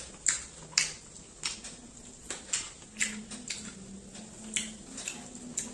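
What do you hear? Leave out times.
Close-miked eating: a person chewing fried fish and rice.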